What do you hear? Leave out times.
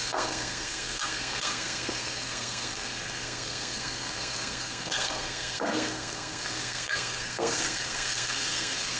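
Sausage slices, onions and peppers sizzling on a hot flat-top griddle, with steady frying hiss.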